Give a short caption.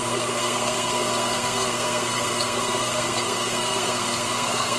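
Brushed electric motor running at high speed, belt-driving a three-phase induction motor used as a generator under load while it charges a battery.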